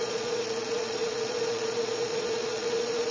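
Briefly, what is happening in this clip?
Eureka Lightspeed 4700 upright vacuum starting up and running steadily, with a strong steady whine over the rush of air; its brush roll cannot be switched off and spins throughout.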